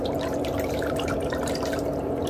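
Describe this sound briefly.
Steady trickling, dripping water over a low steady hum.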